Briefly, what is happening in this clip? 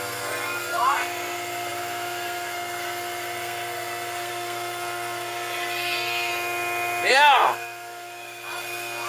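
A steady hum made of several fixed tones.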